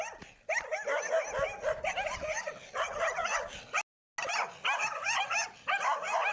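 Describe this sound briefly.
Several dogs barking in quick, repeated barks.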